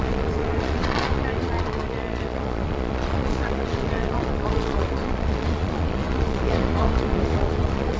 Sint-Annatunnel, Antwerpen, Belgium - Van oever naar oever langs onder.
recorded and created by Benjamin Vinck with a Tascam recorder